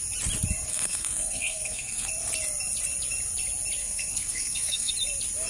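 Outdoor ambience: a steady high insect drone with short, repeated bird chirps, and a few soft knocks about half a second in.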